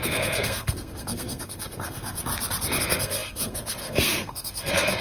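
Coloured pencil shading on paper: faint strokes, several in a row with short pauses between them.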